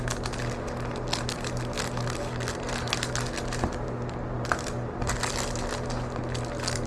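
Aluminium foil crinkling faintly in the hands as its corners are pinched and folded into a small boat: a run of soft, irregular crackles over a steady low hum.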